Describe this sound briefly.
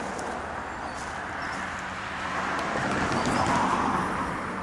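Road traffic.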